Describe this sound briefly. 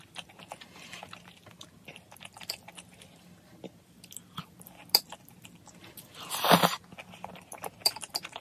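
Close-miked eating sounds: chewing and slurping spicy instant noodles with fried spam and egg, with scattered short clicks of metal chopsticks against the ceramic bowl.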